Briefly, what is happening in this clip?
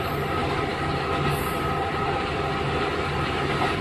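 Onboard running sound of a KiHa 11 diesel railcar with its Cummins engine: a steady drone of engine and wheels on the rails, heard from inside the car.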